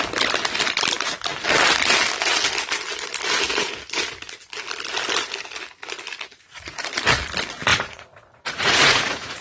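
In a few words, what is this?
wrapping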